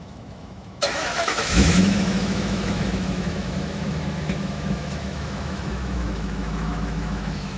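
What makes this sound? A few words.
truck engine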